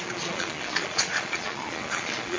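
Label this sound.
cat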